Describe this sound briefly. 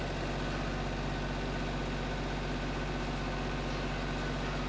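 Compact farm tractor's engine idling steadily.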